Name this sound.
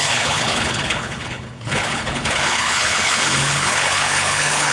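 power tool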